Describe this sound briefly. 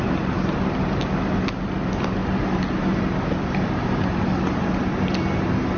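A steady low mechanical hum over a constant rumble, with a few faint clicks scattered through it.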